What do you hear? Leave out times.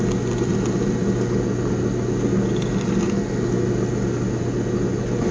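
Drill press motor running with a steady hum as its twist bit bores a notch into a small wooden cylinder, cutting across the grain.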